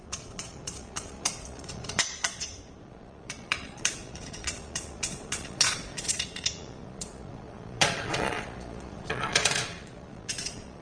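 Small metal clicks and taps of a screwdriver working the magnet loose from a laptop hard drive's base, with a couple of longer scraping sounds about two-thirds of the way through.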